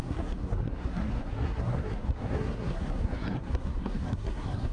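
Strong wind buffeting the camera microphone in a low, rumbling roar, over the rush of rough sea water past a sailboat's hull.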